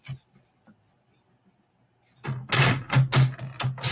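Sliding blade of a paper trimmer cutting a one-inch strip from a cardstock card base: a light click just after the start, a quiet stretch, then a run of short, loud cutting strokes in the last second and a half.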